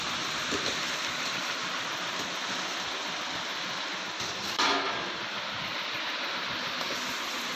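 Steady rustling and handling of a cardboard box and a plastic-wrapped chimney, with one sharp knock about four and a half seconds in.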